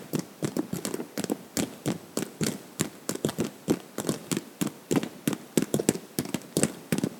Sound effects > Natural elements and explosions
Rhythmic Rain Drops on Vegetation
studio recording of water dripping onto leaves, imitating the sound of rain. Stereo file, can be split into 2 mono tracks for different rhythms. or just as is with the nice polyrhythm that I got here.